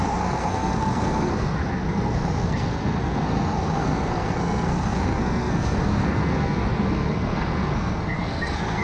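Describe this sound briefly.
Racing kart's engine running hard on track, heard onboard, its pitch rising and falling with speed through the corners over a loud, steady noise of wind and vibration.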